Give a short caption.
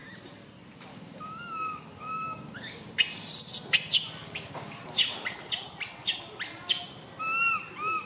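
Infant long-tailed macaque crying.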